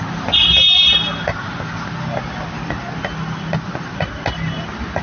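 Pencil tapping and dabbing on paper in several separate short, sharp strokes, over a low steady hum. About half a second in, a brief high-pitched horn-like toot is the loudest sound.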